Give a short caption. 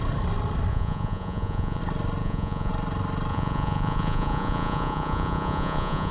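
Yamaha WR250R motorcycle's single-cylinder four-stroke engine running under way, its revs rising and falling again and again.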